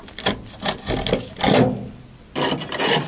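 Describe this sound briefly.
Rusted screws and the pivot nut of a hand guillotine cutter being turned loose with a screwdriver and a wrench: scattered creaks, scrapes and metal-on-metal clicks.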